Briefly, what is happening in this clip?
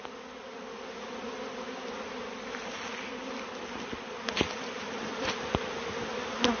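A honey bee colony buzzing in a steady hum as a mass of bees crawls over a board ramp into the hive during a colony split. A few sharp clicks break the hum.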